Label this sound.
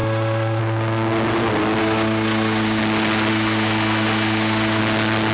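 airboat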